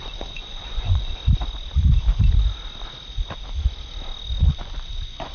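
A steady, unbroken high insect trill, as of crickets at night, with irregular low thuds of footsteps underneath.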